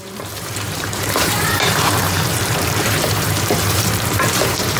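Wooden spatula stirring moringa pods and okra in a frying pan of simmering tomato broth: steady bubbling and sizzling with a few sharp knocks of the spatula against the pan. The sound fades in over the first second.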